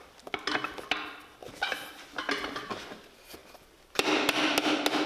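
Light knocks and rubbing as leather boot parts are handled, then, a little past three and a half seconds in, a shoemaker's hammer starts tapping on the boot's leather sole, about four strikes a second, over a steady hiss.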